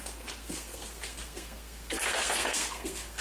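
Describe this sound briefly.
A boxer and a pit bull puppy play-fighting on a hardwood floor: dog vocal sounds and panting mixed with scuffling and paws and claws knocking on the wood, in irregular bursts.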